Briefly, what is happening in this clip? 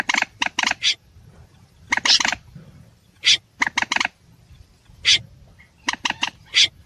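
Looped bird-lure recording of Mandar (common moorhen) and Berkik (snipe) calls.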